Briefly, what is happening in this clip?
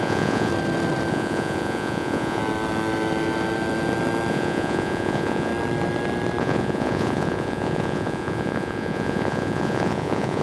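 Motor and propeller of a small RC 3D-flight plane, heard from the camera on board, running with a steady whine over wind rushing on the microphone.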